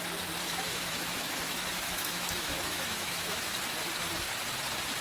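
Small fish frying in oil in a wok: a steady, even sizzle, with a single light click about two and a half seconds in.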